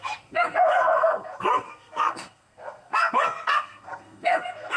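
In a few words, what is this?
dog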